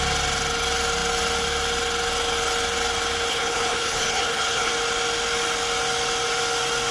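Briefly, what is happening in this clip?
Electric drill running as it bores a screw hole into a wall.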